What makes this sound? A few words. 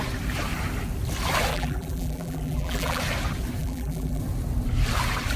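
waves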